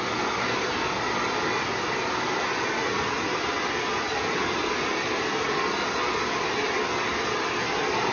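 Handheld hair dryer blowing steadily on hair, a loud even rush of air over the motor's hum, cutting off at the very end.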